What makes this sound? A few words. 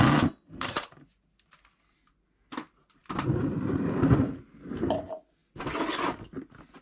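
drill mixer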